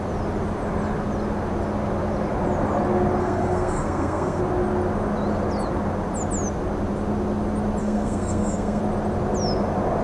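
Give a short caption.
Steady distant drone of a DD51 diesel-hydraulic locomotive's engines hauling a freight train, echoing across the valley as the train goes out of sight.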